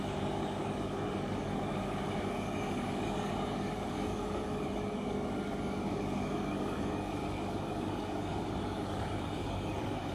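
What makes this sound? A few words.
forage harvester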